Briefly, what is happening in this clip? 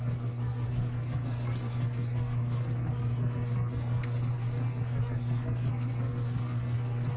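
Washing machine running with a steady, unchanging low hum and a few faint ticks.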